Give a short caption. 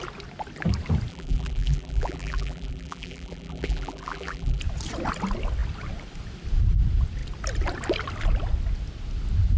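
Kayak paddle strokes.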